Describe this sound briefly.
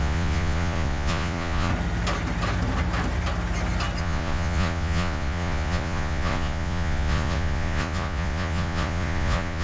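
Old green Kramer tractor's engine running steadily while driving over a gravel track, heard from inside its cab, with frequent clicks and rattles over the top.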